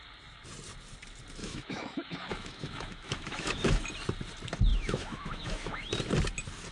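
A goat nosing and mouthing a cardboard box and packages on a vehicle's back seat: irregular rustling, scraping and light knocks of cardboard being pushed about, with a few short squeaky scrapes.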